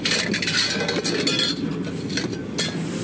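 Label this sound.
scrap clinking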